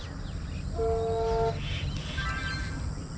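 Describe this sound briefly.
Open-country ambience.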